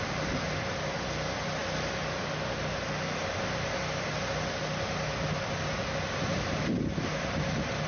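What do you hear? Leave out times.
Steady drone of an engine-driven construction machine running at a constant speed.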